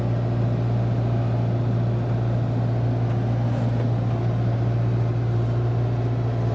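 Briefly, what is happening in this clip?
Kubota KX057-4 mini excavator's diesel engine running steadily under hydraulic load as the boom, bucket and thumb grab and lift a log.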